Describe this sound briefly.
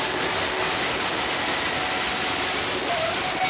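Loud, even wash of live concert sound, crowd and amplified band blurred into a rushing noise.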